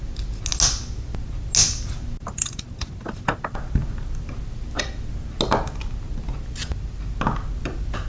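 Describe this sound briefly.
LEGO bricks being pressed together and handled on a wooden tabletop: an irregular string of sharp plastic clicks and taps, a handful of them much louder than the rest.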